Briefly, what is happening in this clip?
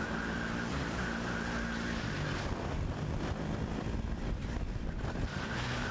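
Racing kart's two-stroke engine heard onboard at race pace, revving up and falling back again and again as the kart accelerates out of corners and brakes into them.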